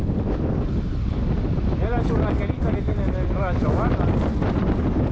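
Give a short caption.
Wind buffeting a motorcycle rider's camera microphone in a dense, steady rush, with the motorcycle's engine running beneath it.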